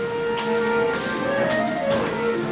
recorded and created by Marike Van Dijk